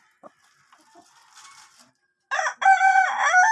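A rooster crowing once: one long call of about a second and a half that starts a little past halfway, after faint scattered ticks and rustles.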